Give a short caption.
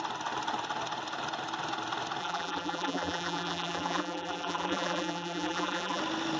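Massey Ferguson 85 tractor's diesel engine idling steadily, the engine now keeping itself running on its repaired injection pump after earlier dying from air in the fuel.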